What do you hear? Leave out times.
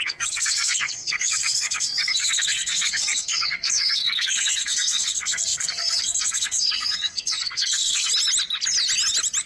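Dense chorus of many small songbird species chirping and trilling over one another: a mixed bird-lure (pikat) call recording. Fast high trills and chirps overlap with no break.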